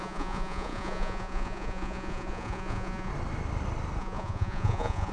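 Bajaj Dominar 400 motorcycle underway on the road, its single-cylinder engine running steadily at cruising speed.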